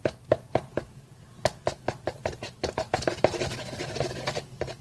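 Glue-based slime mixture being stirred in a bowl: irregular scraping and clicking of the stirring utensil against the bowl.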